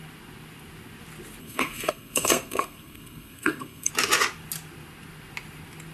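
Small plastic cosmetic-cream jar being handled: a run of short scraping clicks about one and a half to two and a half seconds in as the lid is twisted off, then more scraping clicks about three and a half to four and a half seconds in as a plastic spatula scoops out the cream.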